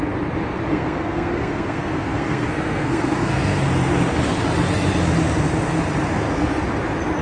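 Street traffic with a vehicle's engine running close by, the hum swelling louder in the middle and easing off again.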